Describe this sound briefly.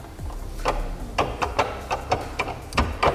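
Irregular metal clicks and knocks as the rear housing of a Nissan CD009 six-speed manual transmission is rocked loose and slid off its shafts.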